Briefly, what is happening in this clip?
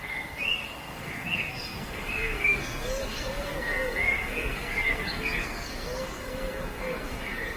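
Outdoor bird ambience.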